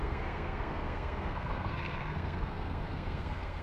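Propeller engines of two biplanes flying low in formation, a steady engine drone with a strong low rumble.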